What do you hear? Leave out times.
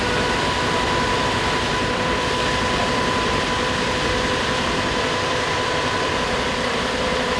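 Fire engine running steadily: a constant mechanical drone with a faint steady whine held through it.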